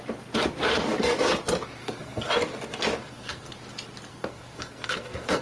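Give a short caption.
A knife slitting the packing tape along the seams of a cardboard box.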